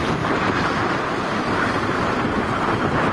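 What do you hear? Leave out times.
CrossCountry Class 170 Turbostar diesel multiple unit pulling out along the platform.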